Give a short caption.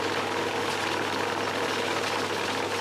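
Electric banknote counting machine running, riffling a stack of paper notes through with a steady motor hum.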